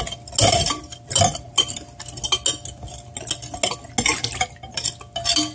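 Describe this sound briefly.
A spoon stirring and scraping around a bowl, clinking irregularly against its side, mixing crab paste into water until it dissolves.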